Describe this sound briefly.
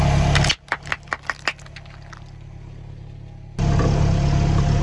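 A car tyre rolling slowly over small objects on asphalt and crushing them: plastic tape rolls, a beer can and fruit pouches. A low rumble from the car and tyre is broken by sharp cracks, clatters and crunches, in several short clips cut together.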